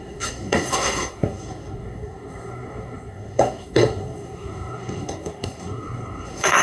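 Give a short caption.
Scattered light taps and clinks of a plastic scoop against a stainless mesh sieve and plastic bowls as flour is added for sifting.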